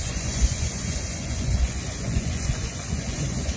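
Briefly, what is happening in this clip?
Wood fire burning under a cast-iron skillet of beef steaks, with the meat sizzling.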